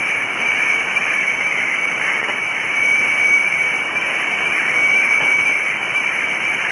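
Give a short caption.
Shortwave weather-fax (radiofax) signal from HSW64 Bangkok on 7395 kHz heard through a radio receiver: a steady high tone that wavers slightly, over a constant hiss of static.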